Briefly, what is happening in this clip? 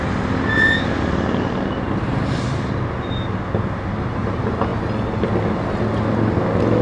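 Steady street traffic noise.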